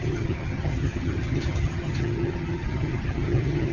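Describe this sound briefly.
Cabin noise inside a Boeing 787 Dreamliner taxiing: a steady low rumble from the engines and the wheels rolling on the taxiway, with a faint steady hum.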